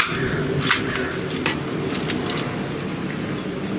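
Barra 1866 Junior multi-pump BB air rifle being worked before a shot: three sharp mechanical clicks in the first second and a half, as it is cocked, pumped once and closed, then a couple of fainter clicks.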